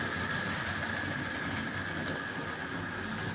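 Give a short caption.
Model railway locomotive running on the layout: the steady whir of its small electric motor and gearing with wheels rolling on the track, carrying a faint high whine.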